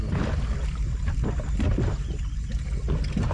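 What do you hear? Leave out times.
Steady low wind rumble on the microphone and water lapping against the hull of a small inflatable boat, with scattered small knocks and clicks of fishing tackle.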